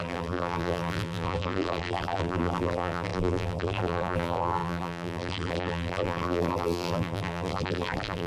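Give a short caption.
Kayak paddling on calm lake water.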